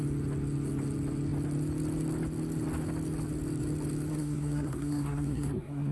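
Motorcycle engine running at a steady cruise, its drone holding one pitch, with a low wind rumble on the microphone.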